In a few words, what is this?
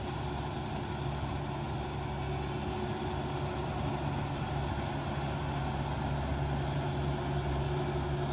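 windrower engine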